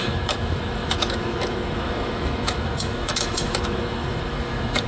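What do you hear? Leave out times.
Irregular light clicks and taps of parts being handled and fitted together, over a low hum.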